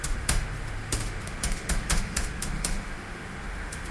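Computer keyboard typing: a quick, uneven run of about a dozen key clicks, stopping about three seconds in.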